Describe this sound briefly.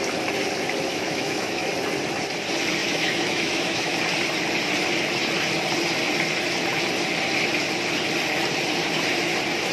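Water running steadily from a hose into a large metal pot and splashing.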